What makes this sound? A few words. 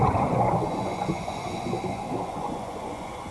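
scuba bubbles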